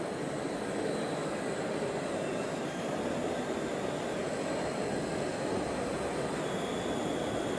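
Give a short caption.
Radio-controlled 1:8 Liebherr 954 model excavator working its hydraulics: a high whine from its pump and motors that shifts in pitch and breaks off as the boom and bucket move, over a steady din of hall noise.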